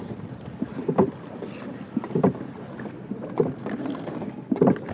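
A small wooden boat being rowed through the water, with a stroke about every second and a quarter.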